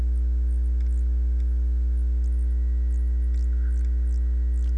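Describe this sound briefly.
Steady electrical mains hum with evenly spaced overtones, an even drone that does not change, with a few faint high ticks now and then.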